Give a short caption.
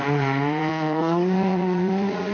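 Rally car engine under hard driving, its pitch climbing and dropping back again and again as it accelerates, brakes and changes gear.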